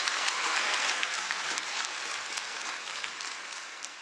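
Audience applause, many hands clapping, fading out steadily toward the end.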